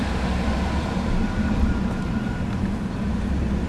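Steady low drone of a running vehicle, with no marked change in pitch or level.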